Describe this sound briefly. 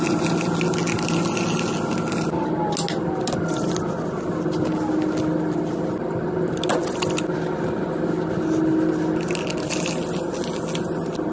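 Hands scrunching damp curly hair worked with styling product, giving soft squishing, rustling handling noise over a steady low room hum. A few sharp clicks.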